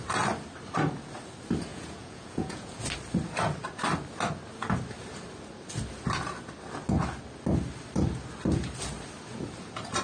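Irregular sharp knocks and scrapes of hand digging: a small hoe striking earth and stones, with stones being shifted.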